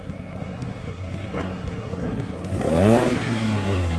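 De Tomaso Pantera's Ford 351 Cleveland V8 idling, then blipped once near the three-second mark: the revs climb quickly and fall back toward idle over about a second.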